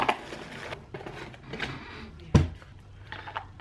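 A cardboard shipping box being pulled open and handled, with irregular scraping and rustling of the cardboard and a sharp knock about two and a half seconds in.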